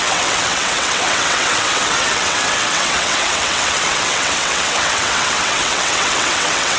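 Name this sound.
noise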